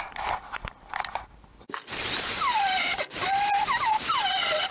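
Handling knocks and rustles, then about two seconds in an angle grinder starts grinding into the car's sheet-steel floor pan. Its whine drops in pitch each time the disc is pressed into the metal.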